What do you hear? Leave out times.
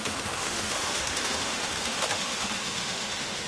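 Model train running along the layout's track.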